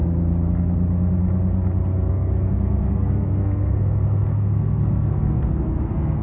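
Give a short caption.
Citroen C1's 1.0-litre three-cylinder 1KR engine pulling hard under load in third gear uphill, heard from inside the cabin. Its note climbs steadily in pitch as the car accelerates.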